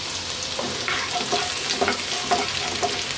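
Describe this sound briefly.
Chopped ginger and garlic sizzling in hot oil in a non-stick wok: a steady hiss with scattered crackles.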